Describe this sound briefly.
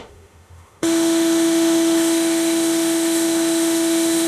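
A few light knocks and rattles.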